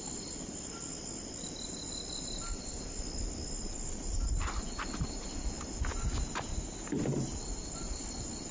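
Night insect chorus: crickets trilling steadily at several high pitches, with a few faint clicks and rustles just past the middle.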